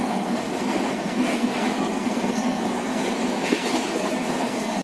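Puri–Howrah Express passenger coach pulling out of the station, a steady noise of wheels on the rails. It cuts out briefly near the end.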